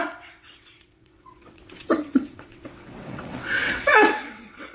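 People laughing and groaning from the burn of very spicy noodles, with breathy gasps between short bursts of voice.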